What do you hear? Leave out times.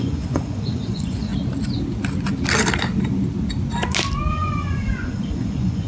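Shards of a cracked terracotta patio tile clinking and scraping as they are pried loose and lifted out by hand.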